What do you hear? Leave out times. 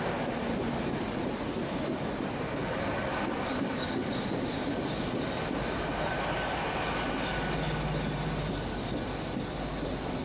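Great Western Railway Class 800 bi-mode train running into the platform, a steady rumble of wheels on rail.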